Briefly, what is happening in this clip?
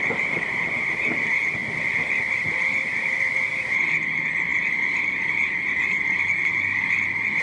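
Artificial animal-sound background track.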